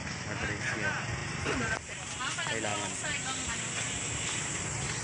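Background chatter of several people talking at a distance, over a steady low rumble.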